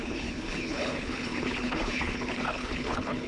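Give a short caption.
Mountain bike riding down a dirt trail.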